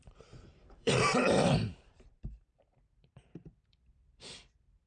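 A man coughing to clear his throat: one loud, rough burst about a second in, lasting about a second.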